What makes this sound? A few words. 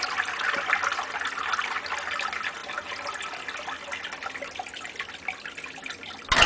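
sump pump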